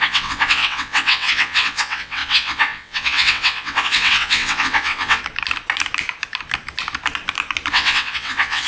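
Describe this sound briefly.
Fast typing on a mechanical keyboard fitted with Alpaca linear switches (polycarbonate top housing, nylon bottom housing, POM stem, lightly factory-lubed): a dense, quick run of keystrokes broken by a few short pauses.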